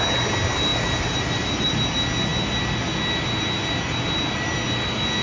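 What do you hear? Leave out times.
Roomba robot vacuum running on carpet.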